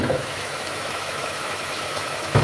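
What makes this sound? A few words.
simmering sauce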